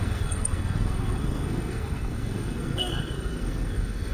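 City street traffic: a steady low rumble of motor vehicles, with a brief high-pitched tone about three seconds in.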